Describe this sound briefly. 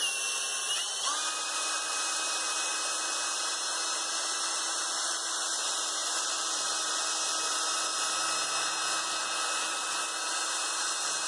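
Electric drill spinning a homemade stretched-wire spiral paint mixer in a can of old oil-based paint.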